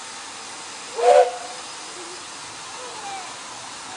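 One short, loud whistle toot from a steam locomotive about a second in, a hollow chord of several tones with a breathy edge, over steady outdoor background.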